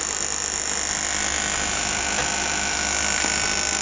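A quiet steady electrical hum with a high-pitched hiss, and two faint clicks in the second half.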